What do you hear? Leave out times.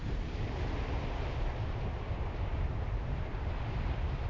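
Strong wind rumbling steadily on the microphone, with waves washing at the water's edge.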